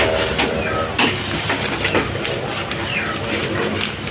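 Plastic-wrapped courier parcel handled and turned over on a wooden table: scattered taps and rustles, the sharpest about a second in. Birds call in the background with short falling chirps.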